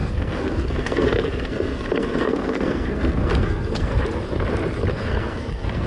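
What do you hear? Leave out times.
Wind buffeting the bike-mounted camera's microphone as a mountain bike descends at speed, its tyres rolling over gravel and stones, with many small knocks and rattles from the bike going over the rough trail.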